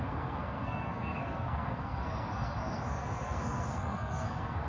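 Wild birds chirping: two short calls about a second in, then a run of high twittering calls through the middle, over steady low background noise.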